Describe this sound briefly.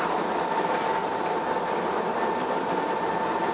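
Keisei 3500-series (renewed) electric train running, heard from on board: steady rolling rumble under a motor and gear whine that holds one pitch.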